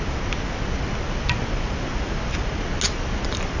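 A few faint metallic ticks, then one sharp click about three seconds in, from a screwdriver and small metal parts as the solenoid switch board in a Beogram 4000 turntable's tonearm mechanism is loosened and shifted by hand.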